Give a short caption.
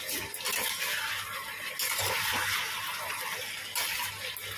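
A spatula stirring and scraping fish heads and potatoes around a stainless steel kadai, with a light sizzle and clusters of clinks against the pan.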